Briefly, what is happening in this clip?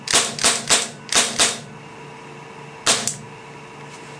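WG Wingun P230 Phantom CO2 airsoft pistol being fired with half-cycling slide blowback.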